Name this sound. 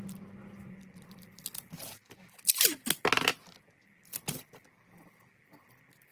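cutting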